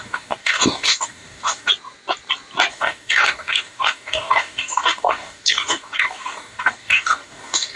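Close-miked eating sounds: wet chewing and lip smacks, with the squelch of fingers mixing rice and kidney-bean curry on a steel plate. It comes as a rapid, irregular run of sharp clicks and smacks.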